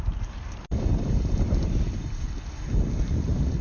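Wind buffeting a phone's microphone outdoors, a loud, steady low rumble, broken by a split-second dropout about a second in.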